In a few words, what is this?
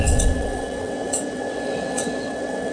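computer clicks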